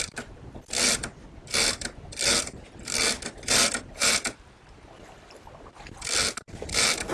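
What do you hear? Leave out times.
Shimano Tiagra 130 big-game reel cranked hard against a hooked fish.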